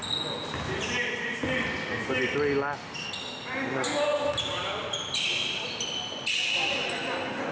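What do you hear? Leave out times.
A basketball being dribbled on a hardwood gym floor, with players' and bench voices calling out and echoing in a large hall.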